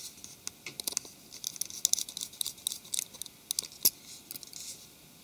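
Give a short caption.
Small Phillips screwdriver turning tiny screws into a Samsung Galaxy S4's frame. Faint scratchy clicks of the bit on the screw heads come in clusters.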